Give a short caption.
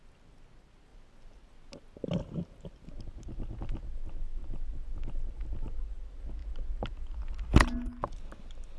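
Underwater sound of a speargun firing.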